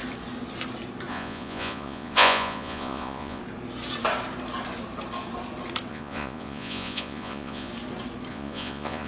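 Silicone spatula stirring a thick curry gravy in a nonstick pot, knocking against the pot twice, loudest about two and a half seconds in, with a few lighter clicks. A steady low hum runs underneath.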